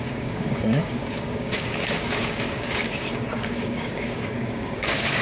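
Soft rustling and light taps of sliced bell pepper being dropped and spread by hand over raw onions and meat in a stainless steel pot, in scattered short bursts with a louder rustle near the end.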